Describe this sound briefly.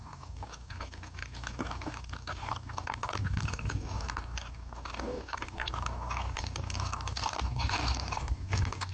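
Kangal dog gnawing a raw animal leg bone: irregular wet crunches and sharp cracks of teeth on bone and gristle.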